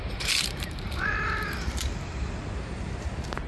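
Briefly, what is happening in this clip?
Stray cats yowling.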